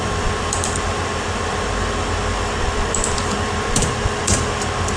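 A handful of sharp computer keyboard and mouse clicks, some in quick pairs, the loudest near the end, as mesh points are selected and moved. A steady low hum runs underneath.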